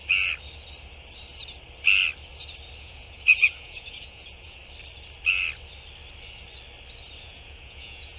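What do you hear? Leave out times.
Birds calling.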